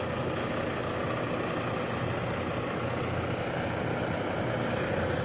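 Diesel engine of a Hongyan Genlyon C500 8x4 truck idling steadily, a low even running sound with a faint constant hum.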